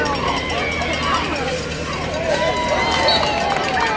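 Spectators at a football game shouting and yelling over one another, many voices at once, with one long drawn-out yell in the second half.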